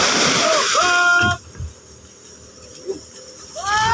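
Surf breaking on a beach as a steady rush of noise, with men's voices calling out over it, one of them a long held shout. The sound drops away abruptly about one and a half seconds in, leaving only faint sounds until voices come back near the end.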